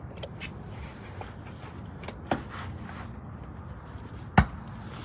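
Rustling handling noise, a recording phone brushing against surfaces, with a few light knocks and one sharp click about four and a half seconds in.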